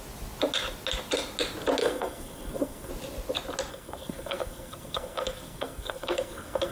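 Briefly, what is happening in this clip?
Irregular clicks, taps and light metal knocks of hands working the folding metal pedal of a Gotway Mten3 electric unicycle and a hex key against its pedal bracket and plastic shell.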